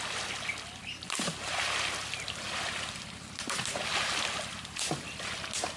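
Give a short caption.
Bamboo poles slapping down hard on shallow floodwater, a dozen or so sharp irregular smacks among constant splashing and sloshing from several people wading.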